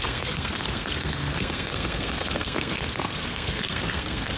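Steady rain falling, with many scattered sharp taps of individual drops landing close by.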